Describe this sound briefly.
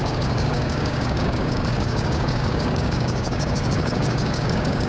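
Titanium Gyro gyroplane's engine and rotor droning steadily in cruise flight, heard from on board in the passenger seat.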